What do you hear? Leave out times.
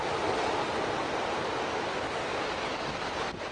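Steady wash of ocean surf breaking on a sandy beach, with wind blowing across the microphone.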